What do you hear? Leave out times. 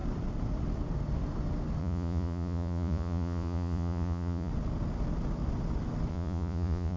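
A motorcycle riding at speed, with heavy wind and road rush over the engine.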